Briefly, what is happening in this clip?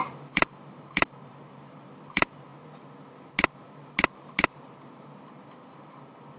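Computer mouse clicking: about nine sharp single clicks at uneven intervals, a few coming in quick succession, over a faint steady background hum.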